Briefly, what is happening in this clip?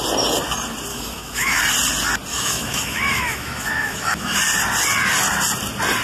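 Hand crushing and rubbing crumbly charcoal chunks and powder: dry crunching, crumbling and gritty rustling.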